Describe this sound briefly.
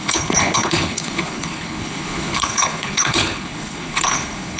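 Irregular sharp metallic clicks and clacks from a Suzuki RGV250's kickstart mechanism as the kickstart lever, fitted loosely on the bare shaft, is swung by hand and sprung back. The return spring is working as it should.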